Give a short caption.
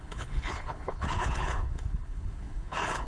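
Arc welder laying short tack welds on the sheet-metal bed of a pickup truck.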